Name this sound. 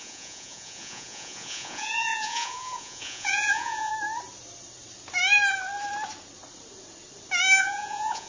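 cat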